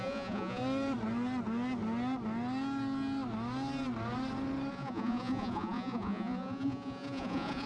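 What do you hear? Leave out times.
Polaris RMK 850 two-stroke twin snowmobile engine running hard at around 8,000 rpm while climbing in powder. Its pitch rises and dips rapidly over and over as the throttle and track load change.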